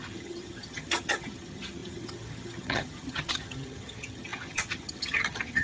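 Tabby cat crunching dry kibble: faint, irregular crunches and clicks.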